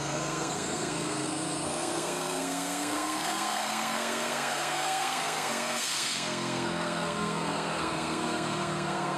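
Turbocharged Hemi V8 in a Jeep Grand Cherokee running under load on a chassis dyno, the turbo's whine climbing steadily in pitch for about four seconds and then holding. About five and a half seconds in there is a rush of hiss, after which the engine runs on and the high whine sinks slowly.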